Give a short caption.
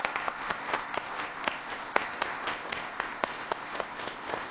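Audience applauding.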